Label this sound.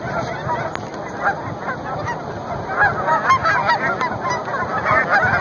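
goose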